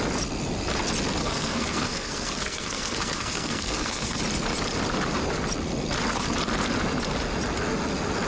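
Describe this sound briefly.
Steady loud rush of wind buffeting a chest-mounted action camera and mountain bike tyres rumbling over a dirt trail on a fast descent.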